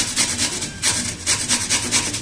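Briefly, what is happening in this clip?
Pieces of fresh coconut grated on a handheld flat metal grater: quick, repeated rasping strokes.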